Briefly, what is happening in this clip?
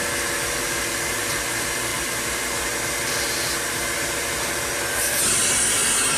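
A LEGO vacuum engine with an overhead cam, running fast on vacuum-cleaner suction. Its plastic parts clatter rapidly and without a break over the steady rush of the suction. The poppet valve has no spring and is held up only by the vacuum.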